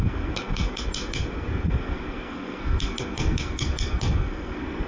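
Two quick runs of light, sharp metal clicks, about five or six a second, with a few dull handling bumps between them, from small hardware being handled at a workbench.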